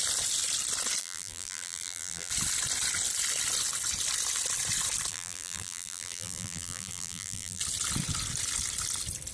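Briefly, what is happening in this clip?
Muddy water pouring and splashing out of a tipped clay pot onto wet ground and into a shallow puddle.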